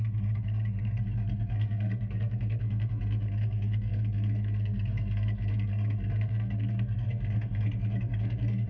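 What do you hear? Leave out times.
A car engine running steadily at idle, a low even drone that holds one pitch throughout.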